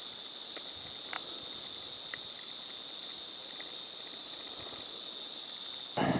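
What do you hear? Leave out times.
A steady high-pitched chorus of crickets and other insects.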